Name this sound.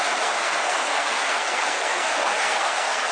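stream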